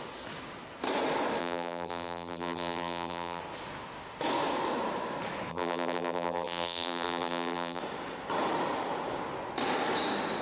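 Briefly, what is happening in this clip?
Tennis ball being hit back and forth in a rally on an indoor court.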